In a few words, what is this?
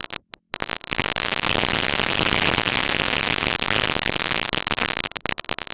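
noise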